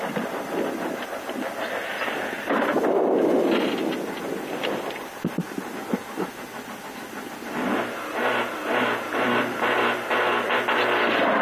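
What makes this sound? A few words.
car engine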